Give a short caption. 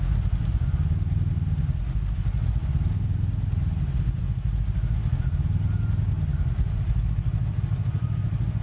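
Side-by-side UTV engine running, a steady low drone that wavers a little up and down in pitch.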